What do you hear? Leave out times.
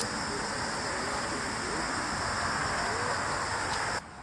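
Steady chorus of insects over outdoor hiss, with a few light clicks of chopsticks against a metal frying pan.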